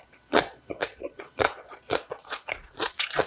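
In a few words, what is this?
eating noodles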